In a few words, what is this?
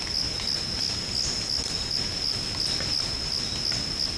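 insect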